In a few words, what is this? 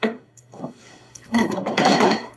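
spatula stirring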